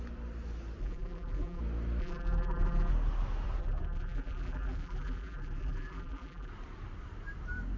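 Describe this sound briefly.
Wind rumbling on the microphone while cycling, over road traffic.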